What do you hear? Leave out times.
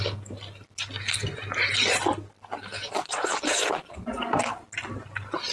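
Two people chewing chicken curry, rice and fresh greens close to the microphone.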